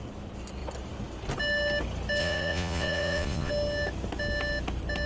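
An Audi's in-car warning beeper sounding a steady run of short beeps, about three every two seconds, starting just after a click, over the low hum of the running engine.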